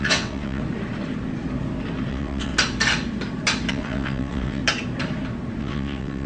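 A spoon clinking against a cereal bowl: several sharp, light clicks spread out over a few seconds, above a low steady room hum.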